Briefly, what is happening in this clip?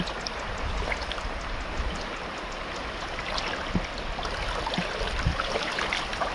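River water splashing and trickling, with many small scattered splashes and a low wind rumble on the microphone.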